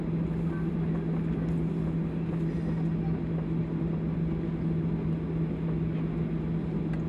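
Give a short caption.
Steady cabin drone of a jet airliner's engines and airframe as it taxis on a wet surface, heard from inside the cabin.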